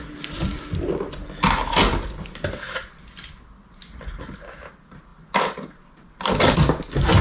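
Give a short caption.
Clattering, knocks and rustling as the plastic casing and tape are pulled off a lithium-ion e-bike battery pack and the bare cell block is handled.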